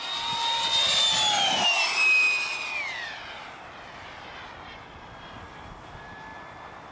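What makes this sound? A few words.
RC jet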